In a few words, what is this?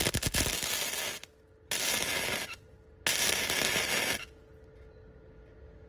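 hiss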